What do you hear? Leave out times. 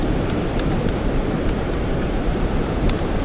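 Steady wind and ocean surf noise on an open beach, with a few faint clicks.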